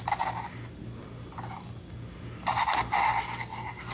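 Paper rustling as an old folded brochure is handled and unfolded. There are a few light crinkles at the start and a louder rustle about three seconds in.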